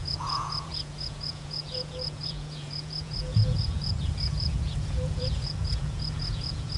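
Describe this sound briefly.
Crickets chirping steadily, a run of short pulsed chirps repeating through the whole stretch, over a low rumble with a couple of soft knocks.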